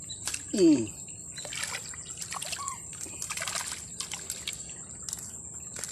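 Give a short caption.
A hooked tilapia splashing and thrashing at the water's surface as it is played in and lifted out, with water dripping.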